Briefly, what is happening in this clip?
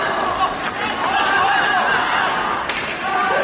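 Live ice hockey rink sound: players' untranscribed shouts and calls echoing in the arena, broken by several sharp knocks of sticks, puck and bodies against the boards.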